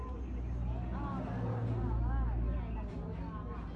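A motor vehicle engine hums, swelling louder in the middle and easing off near the end, under people talking.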